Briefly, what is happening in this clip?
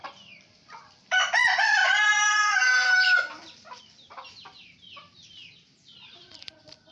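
Roosters crowing in turn, answering one another.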